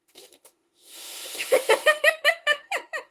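A hiss that builds for about half a second, then a run of high-pitched, rhythmic laughter, about five pulses a second, that stops shortly before the end.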